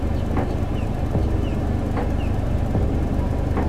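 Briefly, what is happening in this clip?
Steady low hum of a car idling, heard from inside the cabin.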